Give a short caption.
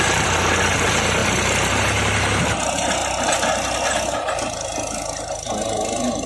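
New Holland 3600-2 tractor's diesel engine running steadily under load while driving a rotavator: its throttle is set at 1700 RPM and the load pulls it down to about 1500. Its sound differs from a stock 3600-2 because of modifications.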